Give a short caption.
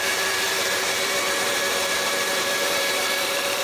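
Homemade 2x72-inch belt grinder running steadily on its 2 hp, 1800 rpm electric motor: a steady hum of several tones over a broad hiss.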